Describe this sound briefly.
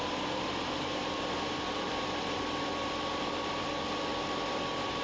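Centrifugal fan's electric motor being soft-started by a variable speed drive.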